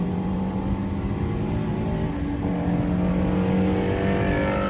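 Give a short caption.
Car engine heard from inside the cabin, accelerating hard through the gears. The revs climb in several long rising sweeps, the pitch dropping back at each shift.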